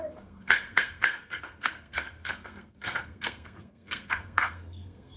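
Kitchen knife slicing shallots and garlic cloves on a plastic cutting board: a quick run of sharp taps, about four a second, with a brief break about two and a half seconds in.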